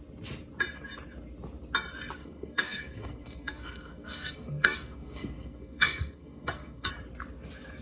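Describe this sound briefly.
A fork clinking and scraping against a plate, mixed with chewing, in many short irregular clicks. A faint steady hum runs underneath.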